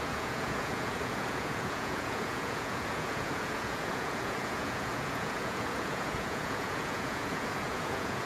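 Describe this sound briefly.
Steady rushing of a shallow stream flowing over rocks, even and unchanging.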